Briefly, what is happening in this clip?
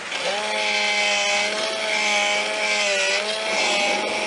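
Face Bank coin bank's small electric motor and gears whirring and buzzing as its rubber face works, chewing and swallowing a coin.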